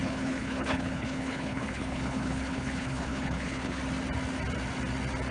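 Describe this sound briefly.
Engine of a land-leveling earth-moving machine running steadily, a low hum with a few faint clicks.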